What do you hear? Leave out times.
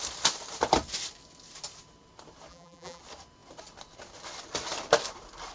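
Foil card-pack wrappers crinkling and tearing as packs of Panini Contenders football cards are handled and ripped open, among irregular clicks and taps of cardboard and packs.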